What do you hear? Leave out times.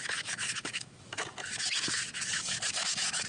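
Stiff-bristled brush scrubbing caked dirt and grime off the plastic housing of a Stihl MS170C chainsaw, in runs of quick strokes broken by short pauses.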